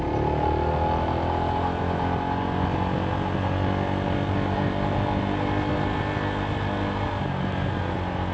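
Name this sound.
engine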